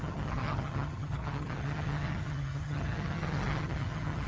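Cheetah roadster's engine running on track, heard from the open cockpit. The engine note shifts, dips slightly about two and a half seconds in, then pulls again, under a steady hiss of wind and wet-track noise.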